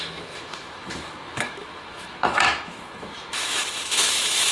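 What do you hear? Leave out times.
Handling at a wooden table.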